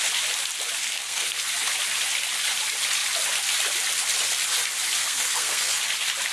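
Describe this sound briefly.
Small waterfall pouring into a pool: a steady rush of splashing water.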